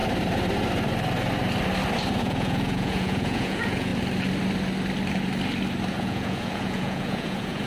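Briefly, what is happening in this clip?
Cars driving slowly through floodwater, their engines running under a continuous wash of water churned up around the wheels.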